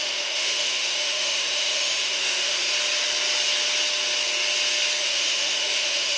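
Water pump running steadily as it fills the flood-test tank, a constant whirring hiss with a faint steady hum beneath it.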